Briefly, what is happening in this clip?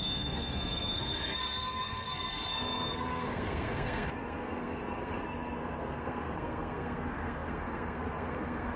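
Canadian Pacific freight train rolling past close by.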